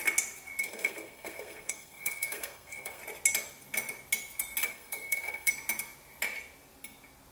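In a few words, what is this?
spoon in mug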